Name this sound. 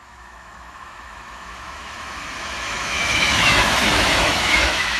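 train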